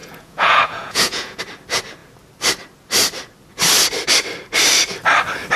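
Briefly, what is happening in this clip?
A person gasping and breathing hard in pain after a finger is bitten: a run of about a dozen sharp, breathy inhales and exhales.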